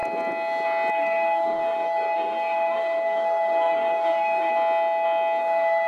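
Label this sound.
freight train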